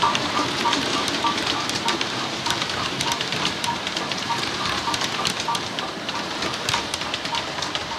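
Hornby Merchant Navy model steam locomotive running on a DCC sound decoder: steam chuffs from its small speaker at a steady beat of about three a second, with the model wheels ticking and hissing on the track, slowly fading as the train moves away.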